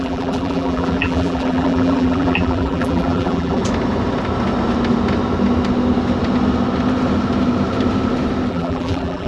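Motorhome engine and road noise heard from inside the cab while driving slowly, a steady drone with a low hum.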